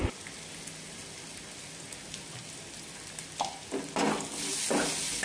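Onions and green chillies faintly sizzling in oil in an aluminium kadai. From about three and a half seconds in come several short scrapes and knocks of a spoon against the pan as turmeric powder is added.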